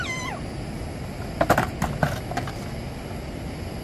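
A cat meows once, briefly, with a rising-then-falling pitch, followed by a few light knocks a second and a half later.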